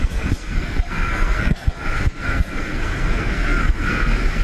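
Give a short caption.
Wind buffeting an action camera's microphone during a fast ski run, with the skis hissing and scraping over packed snow and occasional knocks.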